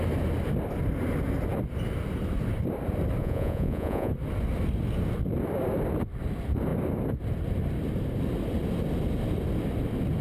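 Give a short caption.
Motorcycle riding at road speed: steady engine rumble mixed with wind noise on the mounted camera's microphone.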